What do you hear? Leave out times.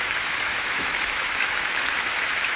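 Steady rain falling, a continuous hiss with scattered drops ticking.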